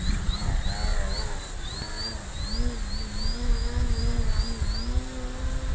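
Electric motor and propeller of a Multiplex FunCub RC plane whining through take-off and climb, the pitch wavering up and down with throttle and flight, over heavy wind buffeting on the microphone.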